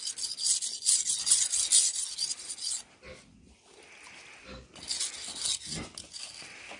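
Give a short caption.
A knife blade being sharpened by hand on a sharpening stone: quick, repeated scraping strokes.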